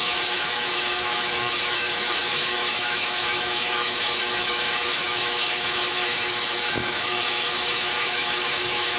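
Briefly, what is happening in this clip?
SIDAC-driven Tesla coil throwing arcs into the open air: a loud, steady buzzing crackle that holds even throughout.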